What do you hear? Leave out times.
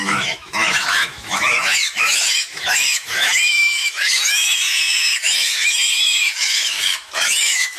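A group of young domestic pigs squealing again and again in short, high-pitched, arching squeals.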